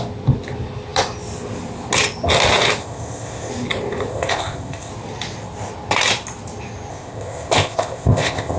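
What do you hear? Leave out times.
Cardboard jigsaw puzzle pieces being picked through and handled: faint, scattered light clicks and rustles at irregular intervals.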